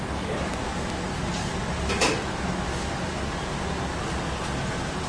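Steady low rumble of bakery machinery, with one sharp knock about two seconds in.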